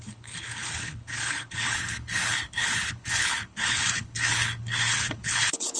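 150-grit sandpaper rubbed by hand along an oiled steel knife blade clamped in a vise, in even back-and-forth strokes about two a second. These are the final long, slow passes at this grit for a hand-rubbed finish. Near the end the strokes turn quicker and shorter.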